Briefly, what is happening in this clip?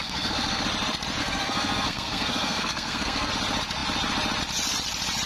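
Homemade circular saw bench driven by belt from a single-cylinder stationary diesel engine, its large blade ripping a teak log lengthwise. The engine's rapid, steady chugging runs under the hiss of the blade cutting through the wood.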